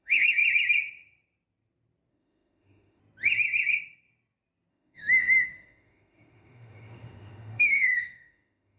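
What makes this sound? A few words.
lory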